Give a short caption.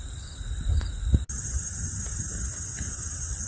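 Insect chorus in the prairie grass: a steady, high-pitched trill of crickets or katydids.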